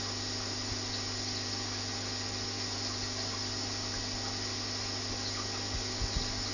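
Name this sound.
aquarium pump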